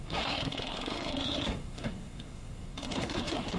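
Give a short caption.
Braille writer being typed on by hand. A few scattered key clicks come first.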